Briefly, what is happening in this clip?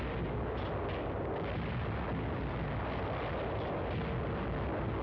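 Heavy anti-aircraft gunfire and explosions: a dense, unbroken rumble of battle noise with rapid sharp cracks all through it.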